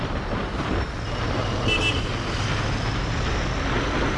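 Royal Enfield Interceptor 650's parallel-twin engine running steadily at cruising speed, with road noise. A brief high chirp sounds about two seconds in.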